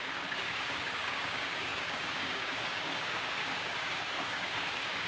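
Steady rushing of a small stream's flowing water, an even hiss without change.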